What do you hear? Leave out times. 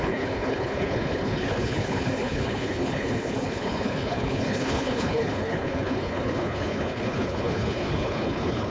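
Double-deck passenger train running past on the near track: a steady rumble of wheels on rail with faint thin wheel squeal.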